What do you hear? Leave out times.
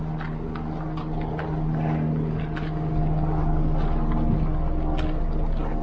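Diesel engine of a Hidromek tracked excavator running steadily with an even hum.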